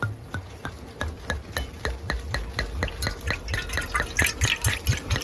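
Liquid glugging out of a bottle as it is poured: a faint run of evenly spaced soft clicks, about three a second at first and quickening to about five a second, brighter near the end.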